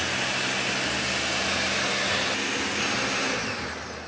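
Ninja countertop blender motor running, blending a full jar of coconut milks, as a steady whir. It winds down near the end as it is switched off.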